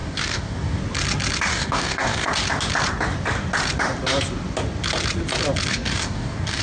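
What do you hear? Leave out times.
Camera shutters clicking in short bursts over a steady room hum.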